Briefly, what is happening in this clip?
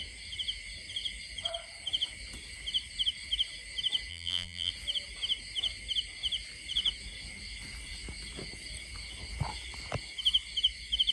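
Night insect chorus: crickets chirping in quick repeated pulses over a steady high buzz from other insects. Faint rustles and small knocks of dry leaves and stalks being brushed aside come through now and then.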